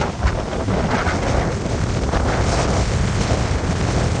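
Strong hurricane wind buffeting the microphone: a loud, steady rush with a heavy, gusting rumble.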